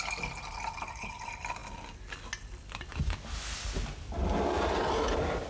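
Liquid dripping and trickling into a ceramic bowl, with a louder splashing pour lasting about a second and a half past the middle.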